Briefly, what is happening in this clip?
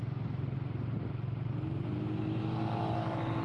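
Vehicle travel noise: wind and road rush.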